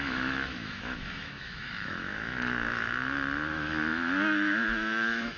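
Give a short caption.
Engine of a KTM 250 SX-F four-stroke, single-cylinder motocross bike, heard on board while racing. It revs up and falls back again and again as the rider works the throttle and gears, with several sharp knocks from the bike hitting bumps.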